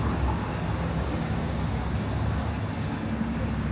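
Car driving: steady road noise with a low rumble.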